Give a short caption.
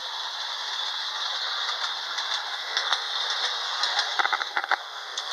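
Homemade Lionel track maintenance truck, driven by the motor from a Lionel 8203, running along the toy-train track.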